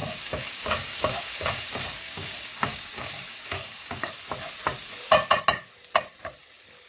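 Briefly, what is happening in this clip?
Chopped bacon and green onion sizzling in a hot non-stick wok while a spatula stirs and scrapes them, with frequent light knocks of the spatula against the pan.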